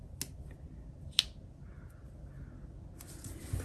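Hands working paper planner stickers: a few light clicks and taps as a sticker is pressed down, one sharp click about one and a half seconds in, then paper rustling near the end as the sticker sheet is handled.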